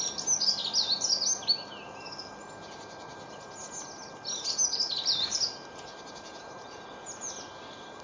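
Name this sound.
songbird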